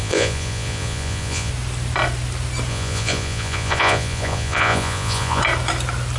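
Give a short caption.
Scattered light clicks and taps of shrimp being handled and dipped into a small glass sauce bowl on a plate.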